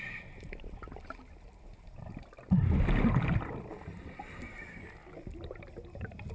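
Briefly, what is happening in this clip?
Underwater breathing of a diver.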